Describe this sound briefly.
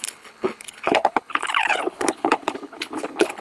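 A Teflon-taped metal gas pipe fitting being screwed by hand into a replacement furnace gas valve, with the valve body handled and turned on the bench.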